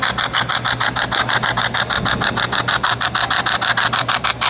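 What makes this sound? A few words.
spirit box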